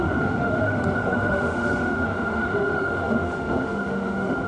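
Electric commuter train running, a steady rumble with a constant high tone over it.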